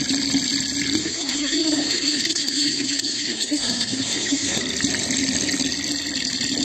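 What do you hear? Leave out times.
Water swirling in a whirlpool as it drains down a hole, a steady rushing and gurgling.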